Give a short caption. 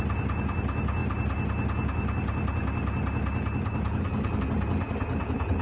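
Front-loading washing machine running its wash: steady motor hum and rumble as the drum tumbles wet clothes through the water.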